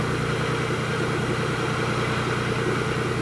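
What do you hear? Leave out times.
A fishing boat's engine running steadily, a constant low drone that does not change.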